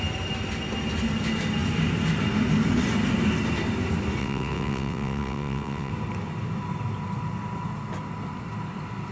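Electric multiple unit train running past along the platform and moving away, its rumble on the rails swelling to a peak about two and a half seconds in and then slowly fading.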